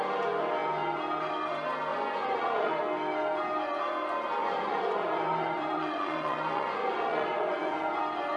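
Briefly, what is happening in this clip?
A ring of ten church bells being change rung, heard from the ringing chamber below: a steady stream of bell strokes in repeated rows running down the scale from treble to tenor.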